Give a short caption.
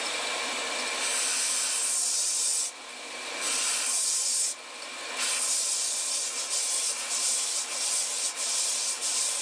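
Vertical belt sander running steadily, with a rubber recoil pad on the butt of a wooden rifle stock pressed against the belt to grind it to shape. The sound starts abruptly and dips briefly a few times as the work is shifted on the belt.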